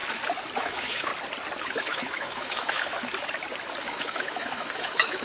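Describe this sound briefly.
Shallow rocky forest stream trickling over stones.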